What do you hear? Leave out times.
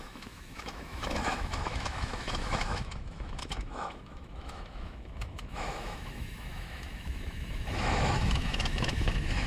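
Mountain bike descending a rough dirt and rock trail: tyres rumbling over the ground while the bike rattles.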